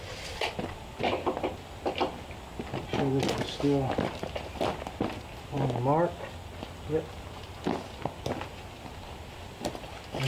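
Scattered sharp wooden knocks and clatter as a stair tread is handled and set onto wooden stair stringers, with short stretches of low voice between.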